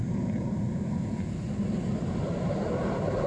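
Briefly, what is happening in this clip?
A fighter jet flying overhead.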